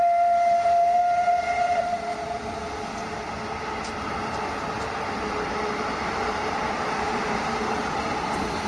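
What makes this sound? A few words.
train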